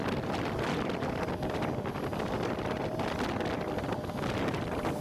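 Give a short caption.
A vehicle engine running steadily under heavy wind and open-air noise.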